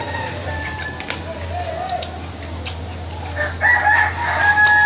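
A rooster crows once near the end, a loud call of about a second and a half. Fainter wavering calls come in the first two seconds, with light clicks of spoons on plates.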